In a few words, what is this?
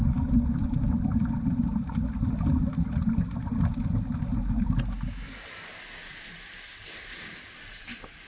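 boat engine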